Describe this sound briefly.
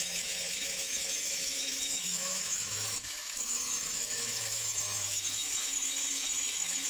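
Angle grinder with an abrasive disc grinding the rusted steel of a meat cleaver blade: a steady, loud, high grinding hiss.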